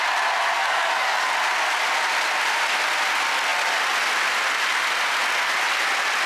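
A large theatre audience applauding, a dense, steady clapping that holds at an even level.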